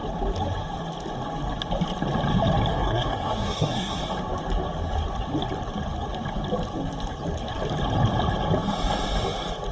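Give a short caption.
Scuba regulator breathing underwater.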